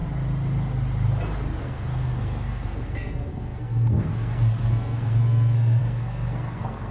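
Low, steady rumble of a motor vehicle's engine, swelling louder about four seconds in, with one short sharp click in the middle.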